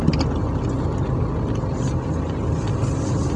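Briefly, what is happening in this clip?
A car's engine and tyre noise on a wet road, heard from inside the cabin.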